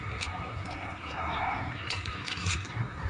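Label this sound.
microphone rumble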